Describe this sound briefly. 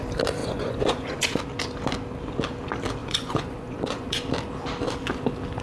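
Close-up chewing and biting of crunchy spicy papaya salad, with many sharp, irregular crunches. A faint steady hum runs underneath.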